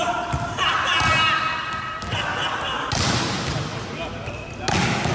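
Volleyballs being struck and bouncing on a sports-hall court in a spike drill, with two loud smacks, one in the middle and one near the end, ringing in the hall. Players' voices call out between the hits.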